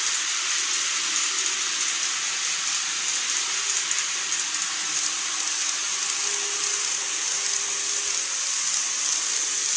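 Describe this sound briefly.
Steady hiss with an N-gauge Keikyu model train running over a model truss bridge.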